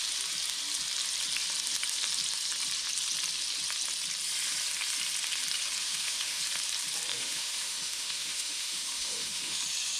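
Winter flounder fillet frying in hot butter in a stainless steel pan: a steady sizzle with small crackles.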